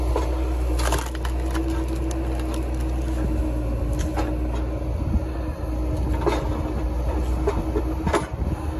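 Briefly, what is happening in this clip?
Wood rounds cracking and splintering with many sharp snaps as the wedge of a homemade hydraulic overhead wood splitter presses down through them. The Bobcat skid steer that powers it runs with a steady hum underneath.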